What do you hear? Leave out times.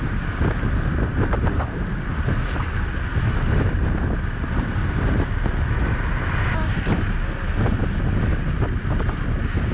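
Wind buffeting an action camera's microphone on a road bike riding at speed, a loud, steady low rumble.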